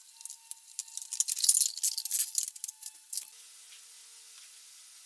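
Light plastic rattling, clicking and rustling as gloved hands handle and fit a plastic drain funnel in place to catch radiator coolant. It is loudest around two seconds in and settles to quiet after about three and a half seconds.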